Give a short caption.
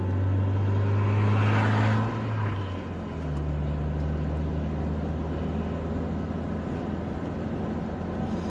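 Car engine and tyre noise heard from inside the cabin while driving at highway speed.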